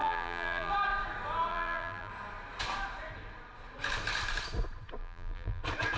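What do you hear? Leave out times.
Airsoft guns firing several quick bursts of rapid shots.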